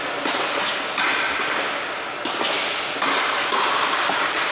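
Tennis balls being struck by rackets and bouncing on a hard court, about six sharp pops at uneven intervals, each echoing in a large indoor tennis hall.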